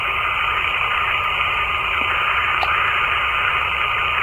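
Steady background hiss with a faint, thin high tone through it: room and recording noise, with no distinct sound event.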